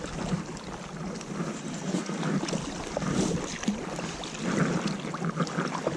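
River water running and lapping at the bank, with wind on the microphone and scattered small clicks and knocks of handling.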